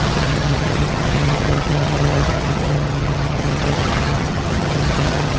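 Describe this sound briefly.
Motorboat running on the water, a steady low engine hum under the rush of water, with wind buffeting the microphone.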